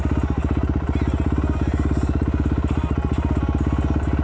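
Yamaha YZ426F dirt bike's single-cylinder four-stroke engine idling steadily, with an even, rapid exhaust beat and no revving.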